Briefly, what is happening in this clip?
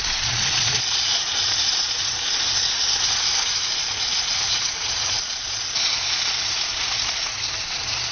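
Floured sardines frying in hot oil, a steady sizzle throughout.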